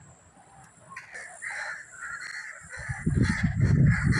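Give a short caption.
A flock of crows cawing, many calls overlapping almost without pause.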